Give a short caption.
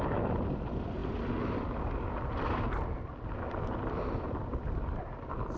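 Wind buffeting the camera microphone while a mountain bike rolls fast over a wet gravel trail.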